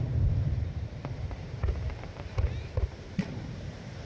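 Fireworks exploding overhead: a low rumble from a burst at the start, then several sharp bangs and crackles in the second half.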